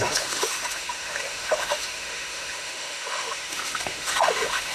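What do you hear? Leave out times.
Digging by hand in stony soil: repeated knocks and scrapes of a hand hoe's metal blade and falling earth.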